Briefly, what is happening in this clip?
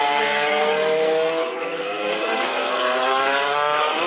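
Yamaha F1ZR two-stroke race motorcycles at full throttle, a high-pitched, buzzing engine note that dips at each gear change and climbs again. It comes in two loud runs.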